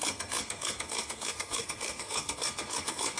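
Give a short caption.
Homemade soda-can engine with a wire crankshaft and CD flywheel running, its crank and linkage making a rapid, even clatter.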